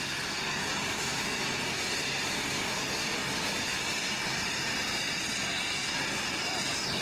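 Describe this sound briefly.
Turbine helicopter running on the ground, its engine and rotor noise loud and steady.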